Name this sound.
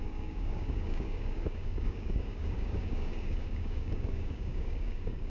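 car engine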